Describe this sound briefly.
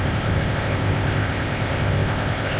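John Deere combine harvester running while harvesting wheat.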